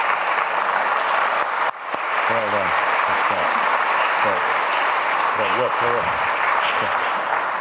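Audience applauding in a large hall: a dense, steady clapping that swells up at once, holds, and fades away near the end. A man's voice talks briefly under the applause a couple of times.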